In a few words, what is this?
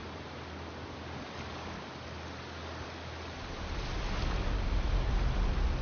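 ocean waves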